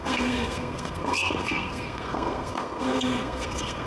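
Tennis rally on a hard court: two sharp racket-on-ball hits about three seconds apart, with softer knocks of ball bounces and footfalls between.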